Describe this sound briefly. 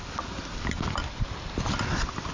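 Rain pattering steadily, with scattered small clicks and taps of a metal hook-removal tool and a lure's hook against a fish lip grip as the lure is worked out of a snakehead's mouth.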